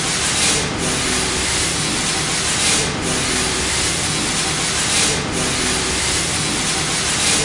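Handheld electric fogging machine running steadily, its blower and spray nozzle giving a continuous hiss over a low motor hum, with a brighter surge of hiss about every two seconds.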